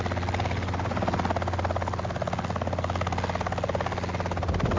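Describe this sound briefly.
Robinson R22 helicopter hovering low to land, its rotor and piston engine running with a steady low drone over a rushing noise.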